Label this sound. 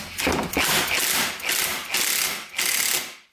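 ratchet wrench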